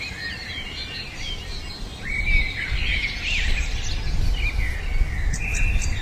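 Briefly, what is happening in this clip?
Woodland birdsong.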